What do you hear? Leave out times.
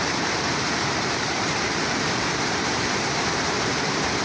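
Fast mountain stream rushing over boulders in white-water rapids: a steady, unbroken rush of water.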